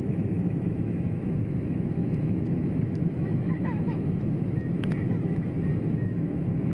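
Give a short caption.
Steady cabin noise of an Emirates airliner on final approach, heard from inside the cabin: the low rumble of engines and airflow holds at one level throughout. Faint voices can be heard under it.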